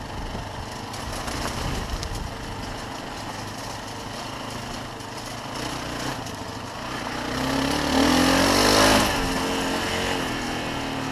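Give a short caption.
Motorcycle engine running while riding a gravel trail, heard from a helmet camera with wind on the microphone.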